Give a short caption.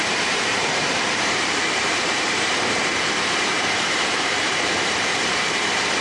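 Tecnam P92 Eaglet light aircraft in level flight, heard inside the cockpit: engine and propeller running at a constant setting under steady airflow noise, with a faint steady whine.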